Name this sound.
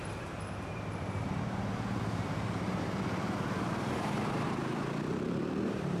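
siren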